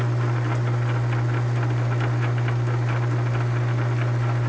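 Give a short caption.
South Bend 9-inch lathe running steadily in back gear, with a loud, constant gear-train drone and hum. The back gear has two broken teeth rebuilt with braze and filed to shape, and is being run to test the repair.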